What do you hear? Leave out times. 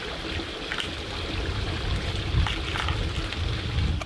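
Steady rushing of flowing water, with scattered crackling snaps and rustles as papery bamboo-shoot husks are torn off by hand.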